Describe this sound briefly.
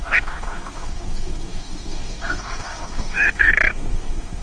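Turkey yelping.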